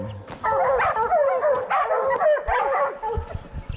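Several bear hounds barking in a quick, overlapping run that starts about half a second in: the tree bark of hounds that have a bear up a tree.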